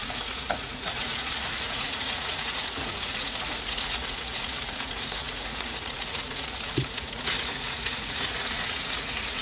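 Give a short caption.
Chicken pieces coated in potato starch frying in mayonnaise in a non-stick frying pan.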